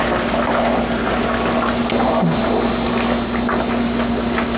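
Pot of water boiling with spaghetti in it, nearly cooked: a steady bubbling hiss with a few faint clicks.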